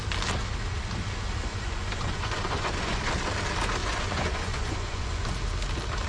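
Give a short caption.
Heavy rain beating on a car's roof and windscreen, heard from inside the cabin over the steady low rumble of the car driving on a wet road.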